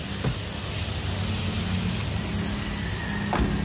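Steady low hum of the Daihatsu Sigra's engine idling, with a small click about half a second in. Near the end comes a single loud thump as a car door is shut.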